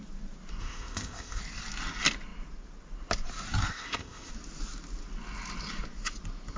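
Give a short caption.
A knife cutting through a thick ham steak on a plate, with scattered short clicks and scrapes as the blade meets the plate.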